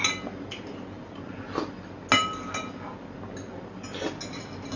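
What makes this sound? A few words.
cutlery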